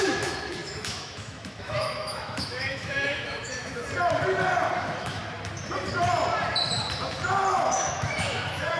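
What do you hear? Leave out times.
Basketball being dribbled and bounced on a hardwood gym floor during a youth game, with players and spectators talking and calling out, echoing in the large hall. A few short high-pitched squeals come later on.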